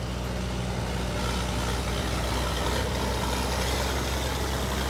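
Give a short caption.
Rice combine harvester's diesel engine running hard under load as the machine, bogged in deep paddy mud, tries to drive out.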